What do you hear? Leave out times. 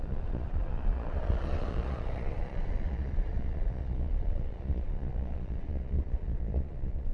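Wind buffeting the microphone over the rumble of road noise from a car driving along a city street.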